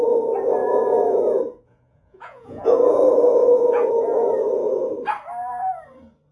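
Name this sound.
dog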